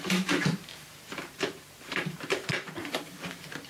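Clicks and knocks of the Dyson Cinetic Big Ball vacuum's bin and cyclone assembly being worked by hand, a quick cluster in the first second and more scattered after. The bin mechanism will not shut easily and is being handled without forcing it.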